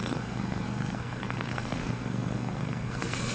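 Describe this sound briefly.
Balinese kitten purring steadily close to the microphone, with brief rustles several times as she is held and stroked.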